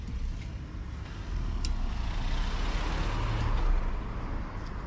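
Street traffic noise: a car passing, swelling about halfway through and easing off, over a steady low rumble of wind on the microphone. One short click about two seconds in.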